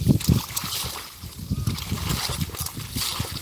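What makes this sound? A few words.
water splashing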